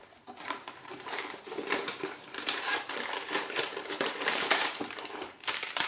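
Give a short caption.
A cardboard toy box and a clear plastic bag of small plastic building-block pieces being handled.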